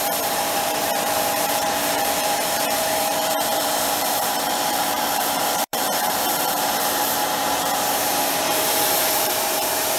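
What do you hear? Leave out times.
Micro burner running steadily.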